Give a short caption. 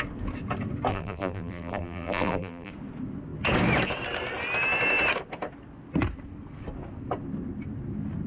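Cordless power tool driving a 13 mm socket to undo the battery tray bolts. It runs in three short bursts, its motor whine rising in pitch each time, with clicks and rattles of hands on plastic connectors and tools in between.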